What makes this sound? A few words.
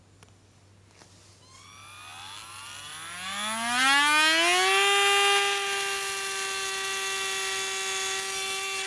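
rotary tool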